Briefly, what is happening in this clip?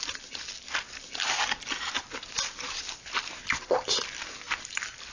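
Close-up eating sounds of barbecue ribs: wet chewing and mouth smacks mixed with tender meat being torn off the bone by hand, many short sharp clicks in quick succession.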